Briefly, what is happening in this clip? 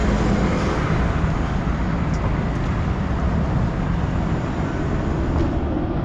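City street traffic.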